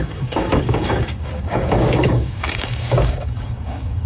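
Rake scraping and knocking about inside a plastic tub, against dirt, twigs and a bowling ball: a run of irregular scrapes and knocks.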